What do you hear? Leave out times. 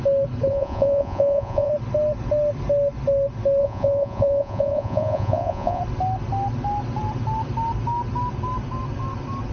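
Glider's audio variometer tone sliding slowly up to a high pitch.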